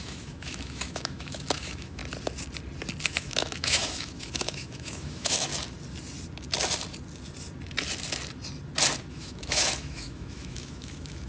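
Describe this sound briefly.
Chunks of dry, compacted sand crumbled between the fingers, with crumbs and loose sand trickling onto a sand pile: irregular crunching and crackling.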